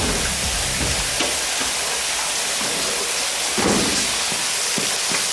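Showers running: a steady hiss of spraying water, with a brief louder noise about three and a half seconds in.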